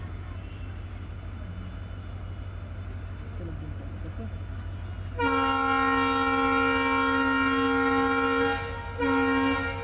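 Horn of a WDP4D diesel locomotive sounding a chord of several notes: one long blast of about three seconds starting a little past the middle, then a short blast near the end, over a steady low rumble.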